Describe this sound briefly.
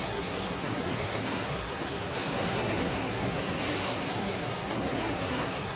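Sea surf washing steadily on the shore, with wind buffeting the microphone: an even, unbroken rush.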